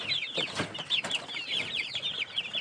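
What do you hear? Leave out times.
A flock of young chickens peeping: a dense, continuous run of short, high, falling cheeps.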